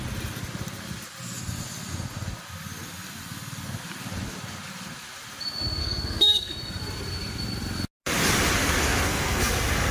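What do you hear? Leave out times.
Traffic on a rain-soaked street in heavy rain: motorbikes and cars passing on the wet road.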